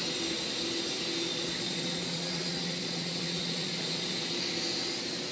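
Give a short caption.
World Tech Toys HeliCommand micro RC helicopter's electric motors and rotors whirring in flight: a high, steady hiss with a faint low hum that comes and goes.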